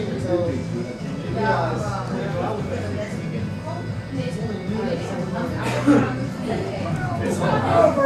Downtown, Detroit, MI, USA - jacoby's german biergarten
jacoby's german biergarten, 624 brush st, detroit, mi 48226